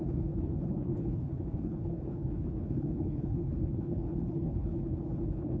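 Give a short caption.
Steady cabin noise of a Boeing 737-700 in flight, the drone of its CFM56-7B engines and the airflow, with a constant low hum.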